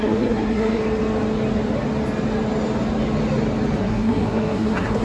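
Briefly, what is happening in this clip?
Steady mechanical drone at an airliner's boarding door: a constant hum with a higher tone above it, over an even rushing noise, and a few faint clicks.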